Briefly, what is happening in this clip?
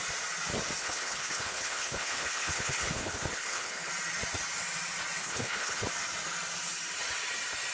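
Plasma arc of a portable CNC plasma cutter cutting through metal plate: a loud, steady hiss.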